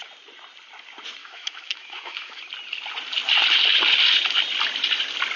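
Dogs wading through a shallow creek, water sloshing and splashing around their legs, louder from about halfway through.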